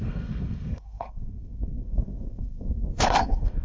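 A single 20-gauge shotgun blast about three seconds in, fired at a duck in flight; it is the loudest sound here. Wind rumbles on the microphone before it.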